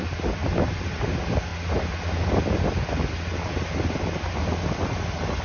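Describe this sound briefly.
Boat engine running steadily under way, a constant low hum, with wind buffeting the microphone and water rushing past the hull.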